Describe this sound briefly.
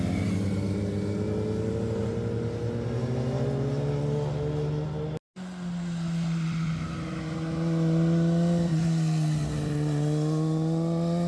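Motorcycles riding past through a tight bend, their engines dropping in pitch as they pass and climbing again as they accelerate out of the corner.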